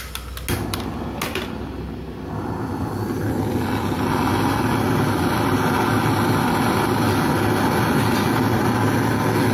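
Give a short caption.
Butane canister torch.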